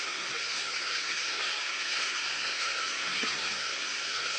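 Steady rush of river rapids, an even hiss of fast-flowing water.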